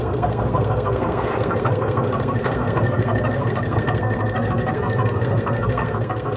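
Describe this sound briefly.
Milling machine running.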